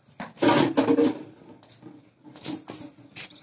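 A black Labrador playing with a ring toy on concrete: a loud scuffling, clattering burst about half a second in, then a few sharp clicks.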